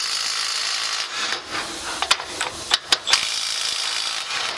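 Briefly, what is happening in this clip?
Milwaukee 3/8-inch right angle impact wrench hammering continuously on a bolt torqued past 311 ft-lb. It stops briefly a few times and starts again, straining to break the over-torqued bolt loose.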